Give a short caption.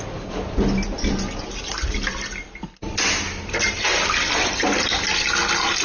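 Water pouring from a plastic measuring jug into a stainless steel pan, a soft splashing stream.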